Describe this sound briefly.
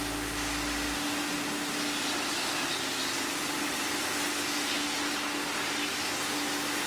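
Pressure washer running steadily, its water jet hissing against a pickup's painted body panels over a constant hum from the washer's pump motor.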